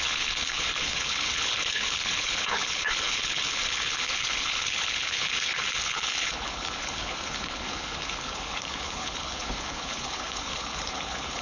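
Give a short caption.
Food sizzling in a frying pan while being stirred, with scattered clicks and taps of a utensil against the pan.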